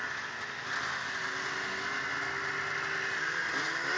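Ski-Doo MX Z 700 snowmobile's two-stroke engine running steadily, heard from on board the sled. Near the end a second snowmobile comes alongside, and the engine tones waver.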